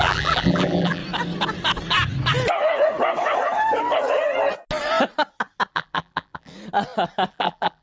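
A dog barking and yelping, ending in a quick run of short barks.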